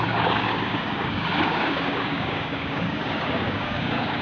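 Wind buffeting the microphone over small waves lapping at the shoreline, a steady rushing noise with no clear pitch.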